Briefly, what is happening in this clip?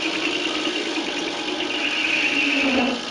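Capstan lathe running under cut.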